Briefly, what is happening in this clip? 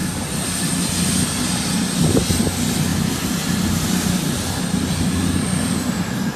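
CrossCountry Class 221 Super Voyager diesel-electric multiple unit pulling away.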